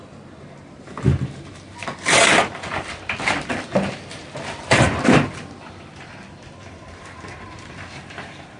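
Clear plastic bag crinkling and cardboard packaging rustling as a keyboard is pulled out of its bag and box, in a few short bursts, the loudest about two and a half and four and a half seconds in.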